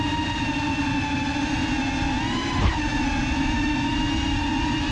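GEPRC CineLog 35 cinewhoop's motors and ducted 3.5-inch propellers whining steadily in flight at a fairly constant throttle, the pitch wavering slightly, with a brief click and a short rise in pitch about three seconds in.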